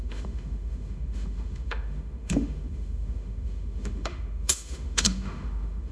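Tools and metal engine parts being handled during a diesel engine teardown: scattered light clicks and clinks, a dull knock, and two loud sharp clacks about half a second apart near the middle.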